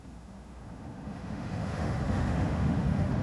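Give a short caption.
Ocean surf washing up a sandy beach.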